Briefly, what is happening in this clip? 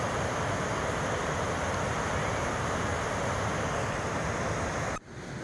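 Waterfall: water rushing steadily down sloping rock ledges into a pool, a constant loud rush of water.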